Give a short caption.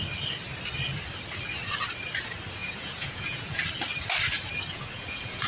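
Wire being wound around a plastic balloon-pump tube to coil it into a spring: a few light clicks and scrapes.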